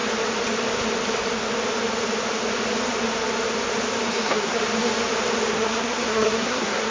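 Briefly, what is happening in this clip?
Dense, steady buzzing of a honeybee colony massed at the hive entrance as it swarms, a many-winged hum.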